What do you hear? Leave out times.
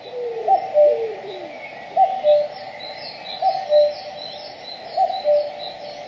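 Birdsong: a low two-note call.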